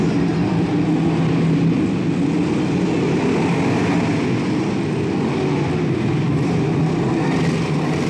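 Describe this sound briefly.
Several racing riding lawnmower engines running hard as the mowers circle the track, their pitch wavering up and down as they speed along and pass.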